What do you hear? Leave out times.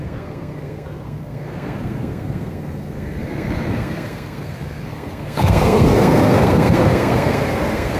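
Small waves breaking and washing up a sandy beach, rising and falling in slow swells.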